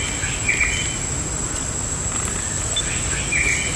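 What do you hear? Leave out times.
Outdoor woodland ambience.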